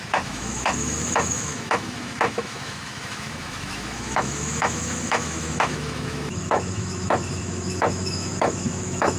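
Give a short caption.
A bolo's new wooden handle knocked butt-first against a wooden block again and again, driving the handle home onto the blade's tang. It starts with a quick run of light knocks.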